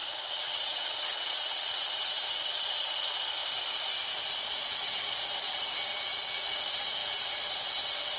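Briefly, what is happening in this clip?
Sawmill band saw running and ripping a long wooden plank.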